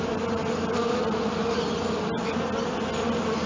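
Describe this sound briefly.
A honeybee buzzing steadily at close range, a continuous wingbeat hum that wavers slightly in pitch.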